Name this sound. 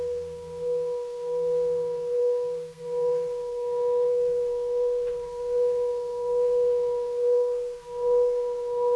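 singing bowl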